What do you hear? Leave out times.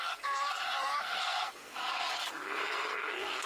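African wild dog pack twittering over a kill.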